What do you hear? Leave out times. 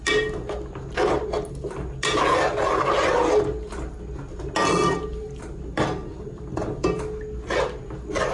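Spoon stirring and scraping a yogurt-and-spice masala in a cooking pot as it fries, with irregular knocks of the spoon against the pot.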